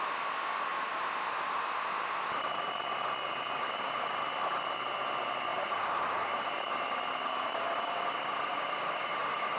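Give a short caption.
Motorcycle engine running on the road under wind noise, its pitch rising and falling as the speed changes, with a steady high tone over it.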